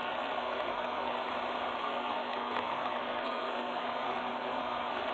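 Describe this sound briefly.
Steady mechanical drone with a constant hum from a semi-truck fueling at a diesel pump.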